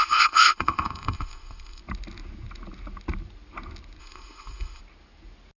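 A man laughing briefly, three short rising-and-falling 'ha's, followed by water and handling sounds on a plastic fishing kayak with a few sharp knocks and low wind rumble on the microphone. The sound cuts off suddenly near the end.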